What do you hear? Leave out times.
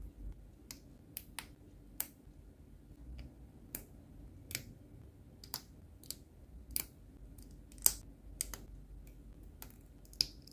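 Plastic model kit parts of an HG 1/144 Shin Burning Gundam being handled and snapped together.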